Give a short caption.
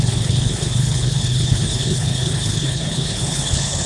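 A steady low drone like an engine running.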